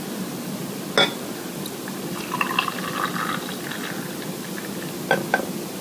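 Coffee poured from a glass decanter into glass mugs: a sharp glass clink about a second in, a faint trickle of pouring a couple of seconds later, and two light clinks a little after the five-second mark.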